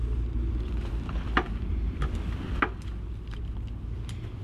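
Metal buckles on stretcher lifting straps clicking and knocking a few times as the webbing is handled, the two sharpest clicks about a second and a half and three seconds in, over a steady low rumble.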